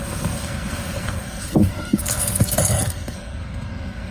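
Car keys jingling, with one sharp knock a little under two seconds in, while the key is handled before the engine is started.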